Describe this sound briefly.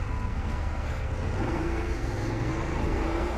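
BMW F850GS Adventure's parallel-twin engine pulling through a shallow ford, with water spray and rushing air over the mounted camera.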